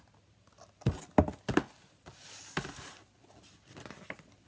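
Picture book being handled: several sharp knocks and taps as it is held up and brought down, with a papery rustle of a page turning a little over two seconds in.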